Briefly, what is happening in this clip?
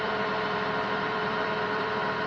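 Metal lathe running steadily, a constant hum with several held tones, while a cobalt drill bit in the tailstock is hand-fed into the spinning workpiece.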